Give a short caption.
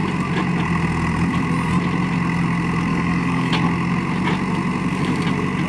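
JCB backhoe loader's diesel engine running steadily while its backhoe arm works a fallen tree and brush, with a few light knocks.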